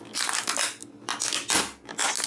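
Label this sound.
plastic packaging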